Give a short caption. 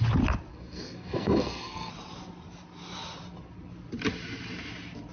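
Handling noise from the camera being picked up and repositioned: several knocks against it.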